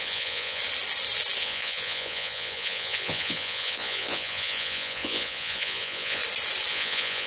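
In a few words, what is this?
frying meat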